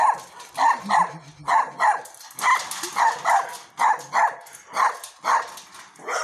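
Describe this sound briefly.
A dog barking over and over.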